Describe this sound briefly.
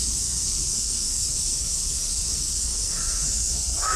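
A bird cawing.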